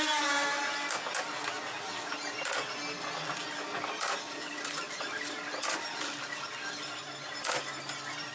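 Pneumatic nail gun firing into a walnut frame: a series of sharp, single shots roughly every one and a half seconds, two in quick succession near the start. A short hiss comes just before the first shot.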